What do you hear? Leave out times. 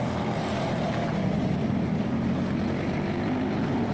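Several quarter-midget race cars, small single-cylinder Briggs & Stratton Animal engines, running together around a dirt oval. Their buzz is steady and dense, with the pitch rising and falling as the cars speed up on the straights and ease off into the turns.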